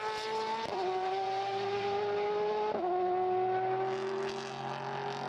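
Car engine accelerating hard through the gears. Its note climbs slowly, then drops sharply at an upshift about half a second in and again about two and a half seconds in, before running on at a steadier pitch.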